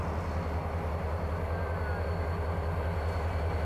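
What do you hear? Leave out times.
EMD SD40-2XR diesel locomotive, a 16-cylinder turbocharged EMD 645, running alone past close by. Its deep pulsing engine drone grows louder as it passes.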